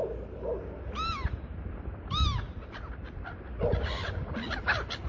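Black-headed gulls calling as a flock circles: two clear arched cries a little over a second apart, then from about two-thirds of the way through a run of shorter, scratchier calls. A low wind rumble on the microphone lies underneath.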